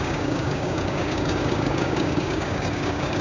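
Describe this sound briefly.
Tugboat engine running under load while towing.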